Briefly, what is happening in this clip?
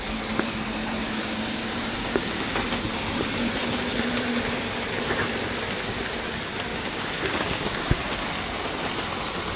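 Z scale model train running along the track.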